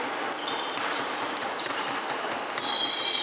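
Noise of a handball game in a large echoing sports hall, with the ball bouncing on the wooden court floor; a steady high tone comes in about two and a half seconds in.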